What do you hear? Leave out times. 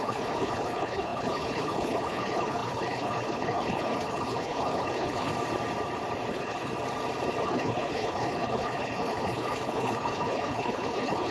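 Fishing boat's engine running steadily, an even drone with a constant pitch.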